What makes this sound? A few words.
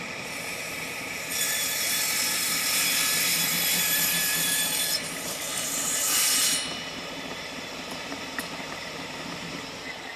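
table saw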